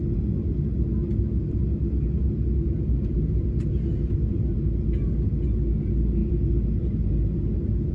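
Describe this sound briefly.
Boeing 737-800's CFM56 engines running at idle as the aircraft taxis, heard inside the cabin: a steady low rumble with a constant hum.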